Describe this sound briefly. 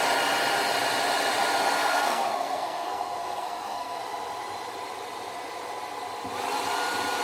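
Unix UN-A1610 ion hair dryer running: a steady rush of air with a thin fan whine.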